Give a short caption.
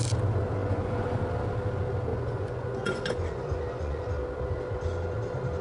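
Stick-welding arc.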